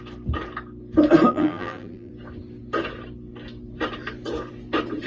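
A steady low hum with about five short, sudden sounds scattered through it.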